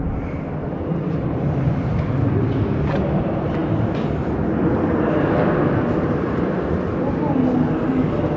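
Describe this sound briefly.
Indistinct murmur of background voices over steady room noise, with no clear words.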